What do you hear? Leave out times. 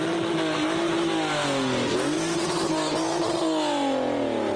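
Modified Volkswagen Golfs accelerating hard, their engine revs climbing and falling several times as they pull through the gears and pass.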